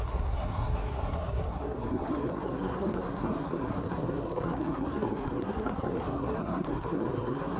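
Steady road noise and rumble of a car driving along, heard from the moving vehicle.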